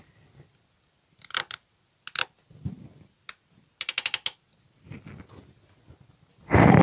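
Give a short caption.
Clamps being handled and set onto the steel roll bar tube.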